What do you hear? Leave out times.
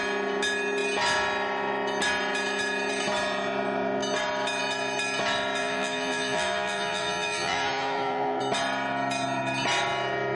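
Russian Orthodox church bells rung by one bell-ringer pulling the clapper ropes of stationary bells: a continuous, loud peal of many overlapping bells at different pitches, the small bells struck in quick rhythmic strokes over the longer ringing of the deeper bells. Heard up close, from inside the belfry.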